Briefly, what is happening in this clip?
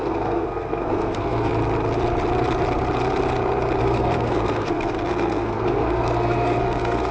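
Suzuki DR250R trail bike's single-cylinder four-stroke engine running steadily under way, its pitch rising and falling a little with the throttle. Frequent clicks and rattles run through it over the rough track.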